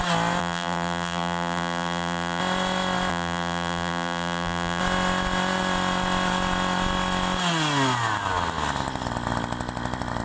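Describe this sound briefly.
Maruyama 20cc two-stroke brush cutter engine catching after a few short sounds and idling.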